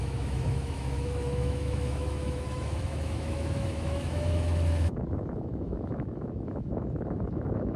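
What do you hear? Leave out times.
Twin outboard motors running under way, a steady low drone with wind and water noise.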